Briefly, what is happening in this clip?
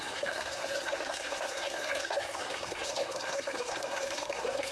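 Steady swirling and trickling of water in a Blue Bowl gold concentrator, fed by a small submersible pump, as the flow washes light sand over the centre drain and leaves the gold at the outer edge.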